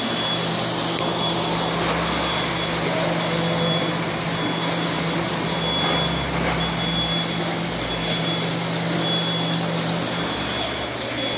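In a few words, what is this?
vehicle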